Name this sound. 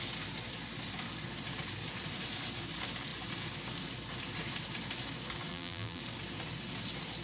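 frying fish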